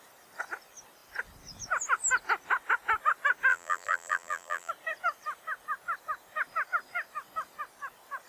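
A grouse calling a long, even series of short clucking notes, about four a second, after a few scattered opening notes. A few faint high chirps come in early.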